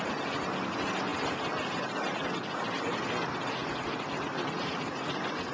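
Steady noise of a Contender 27 center-console boat under way offshore: its outboard engine running, mixed with wind and water noise.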